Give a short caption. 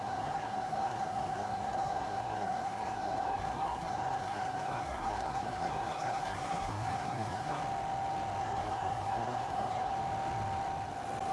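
Milling machine running with an end mill facing aluminum stock: a steady whine over cutting noise.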